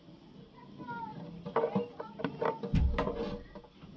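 A utility knife cutting small pieces of printed card on a cutting mat: a run of sharp clicks and taps in the second half, with a low thump about three seconds in. A faint short pitched glide comes about a second in.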